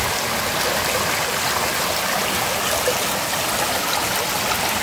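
Steady rush of a shallow river current flowing over stones and tree roots, with one small knock about two and a half seconds in.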